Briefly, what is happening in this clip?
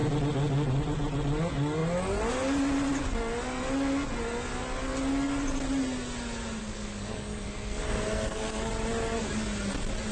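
Supercharged Honda K24 four-cylinder in a Lotus Exige S2 race car at full effort, its revs rising and falling with short breaks at the gear changes.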